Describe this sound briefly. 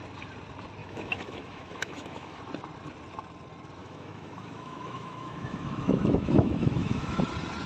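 Hero Duet scooter riding over a rough gravel road: its small single-cylinder engine runs under a steady rumble of tyre and road noise.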